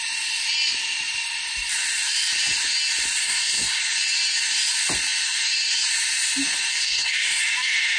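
Forest ambience: a steady high-pitched hiss of insects, with a few soft snaps and rustles of footsteps and handled stems, and a faint repeated chirp about twice a second near the end.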